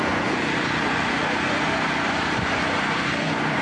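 A small engine running steadily, a constant drone with a low hum under it.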